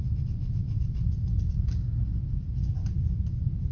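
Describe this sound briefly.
Steady low hum under faint scratching and rubbing from paper and craft tools being handled.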